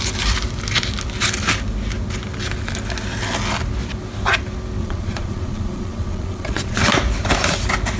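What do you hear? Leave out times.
Soft rustling and tearing of paper towel being handled over the chicken livers.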